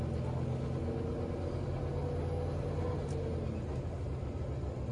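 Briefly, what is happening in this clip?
Volvo B9TL double-decker bus's diesel engine and Voith automatic gearbox heard from inside the upper deck, running under load as the bus drives.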